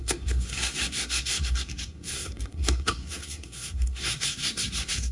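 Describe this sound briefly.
A foam ink blending tool rubbed in many short, faint, scratchy strokes along the edges of a paper strip, inking and distressing them.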